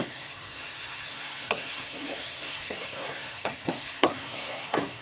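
Boiled turnip pieces and fenugreek leaves sizzling as they are sautéed in a nonstick pan. A spatula stirs through them, knocking and scraping against the pan about seven times.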